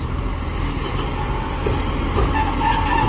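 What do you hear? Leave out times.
Side-loader rubbish truck's diesel engine running steadily while its hydraulic arm grabs, lifts and tips a wheelie bin, with repeated squeaks and several sharp clunks.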